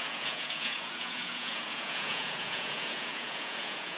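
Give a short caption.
Small robot's electric drive motors and gearboxes running in starts and stops, a whirring, clattering mechanical noise as it drives over carpet.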